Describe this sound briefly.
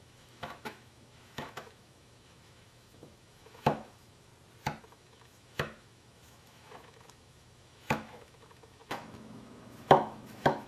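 A knife chopping cold butter into flour.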